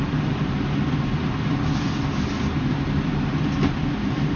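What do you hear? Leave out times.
Steady low hum of the kitchen under light cooking clatter.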